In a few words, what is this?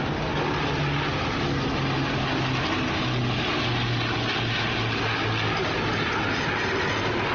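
propeller aircraft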